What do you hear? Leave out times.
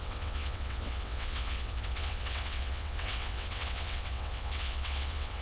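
Rotating field sprinklers spraying water over a planted chard bed: a steady hiss of spray with an irregular crackle of droplets spattering on leaves and soil, over a steady low rumble.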